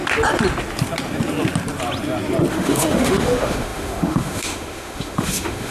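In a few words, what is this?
clapping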